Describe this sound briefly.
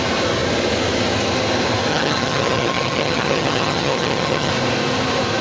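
LD blown film extrusion plant running: a steady machine noise of its air blower and drive motors, with a faint high whine held throughout.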